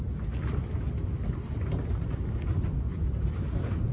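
Low, irregular rumble of wind buffeting the microphone, with a few faint scattered ticks.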